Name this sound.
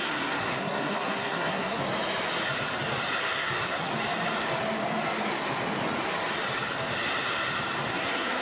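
train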